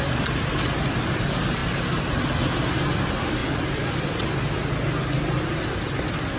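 Steady street traffic noise: a continuous low drone of passing engines, with a few faint clicks over it.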